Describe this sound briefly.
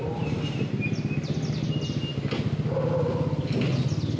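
Outdoor ambience of birds chirping, with many short high calls and whistles.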